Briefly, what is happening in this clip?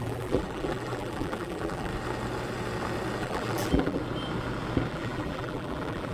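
Eggs boiling in a stainless pot on an induction cooktop.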